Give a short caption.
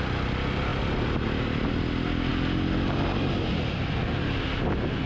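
Motorcycle engine running on the move.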